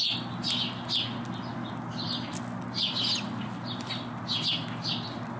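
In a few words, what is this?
sparrow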